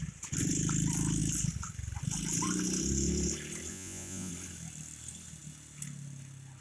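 Small four-wheeler (ATV) engine running loudly close by, then fading steadily as it drives away.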